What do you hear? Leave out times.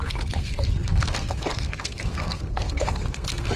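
A small hooked fish splashing and thrashing at the water's surface as it is reeled in through shallow water, with trickling and dripping water and many small crackling splashes over a steady low rumble of wind.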